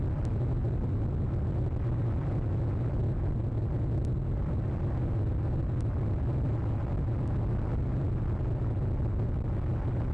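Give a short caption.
Steady low rumble and hiss picked up by an outdoor nest camera's microphone, with faint scattered clicks.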